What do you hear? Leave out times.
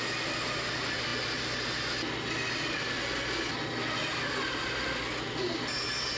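Bandsaw running and cutting small blocks of wood.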